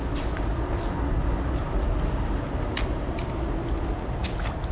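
Steady low outdoor rumble with a few faint clicks, one of them about three seconds in.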